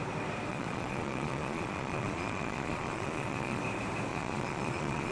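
InterCity 125 HST running slowly past, its coaches and then its Class 43 diesel power car going by with a steady rumble. A high steady whine grows stronger about three and a half seconds in as the power car comes closer.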